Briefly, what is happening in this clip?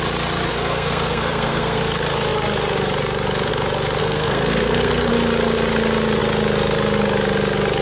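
Engine of a tracked remote-control mower running steadily as it drives through and cuts thick weeds.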